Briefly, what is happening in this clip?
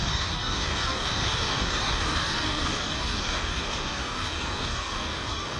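Boeing 787-8's Rolls-Royce Trent 1000 jet engines running loud on the landing roll-out.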